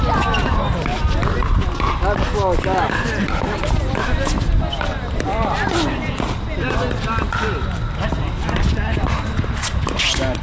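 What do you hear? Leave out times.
Pickleball paddles hitting a plastic ball, with the ball bouncing on the hard court: frequent sharp pops, many of them overlapping from several courts at once, over the chatter of players' voices.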